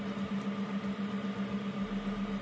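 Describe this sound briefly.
Chicken pieces deep-frying in a wok of hot oil, a steady sizzle under a constant mechanical hum.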